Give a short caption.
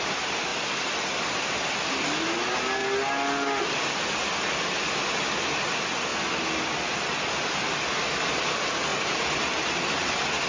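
Young Limousin-cross bull calves mooing: two drawn-out calls.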